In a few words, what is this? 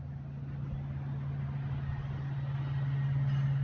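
hum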